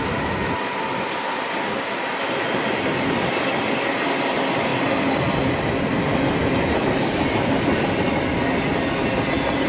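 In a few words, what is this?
freight train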